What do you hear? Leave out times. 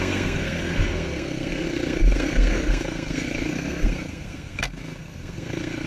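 Yamaha dirt bike engine running and revving up and down as it is ridden over rough trail, with clatter and several sharp knocks from the bike hitting bumps.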